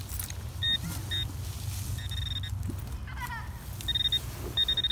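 Handheld metal-detecting pinpointer probing a dug hole, giving a few short high-pitched beeps and then a longer steady tone near the end as it picks up metal in the hole.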